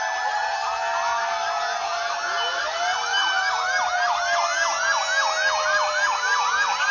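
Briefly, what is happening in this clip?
Many fire truck sirens sounding at once, their rising and falling wails overlapping out of step.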